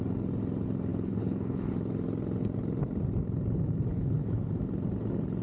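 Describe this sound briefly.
Harley-Davidson Sportster 1200's air-cooled V-twin engine running steadily as the motorcycle cruises along a road, with road and wind noise.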